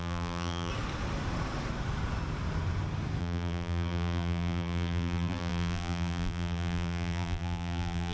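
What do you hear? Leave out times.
Street traffic: motor vehicle engines running and passing, a steady low engine hum over road noise, with a few short high chirps here and there.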